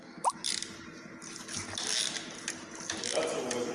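Ratchet wrench on the crankshaft pulley bolt turning an engine over by hand: scattered clicks of the ratchet and metal, with a short rising squeak about half a second in, the loudest sound.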